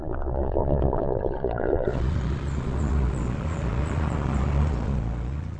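Outdoor water and wind noise with a low engine drone, most likely a motorboat running on the water. About one and a half seconds in it turns into a steadier low drone, which fades out at the end.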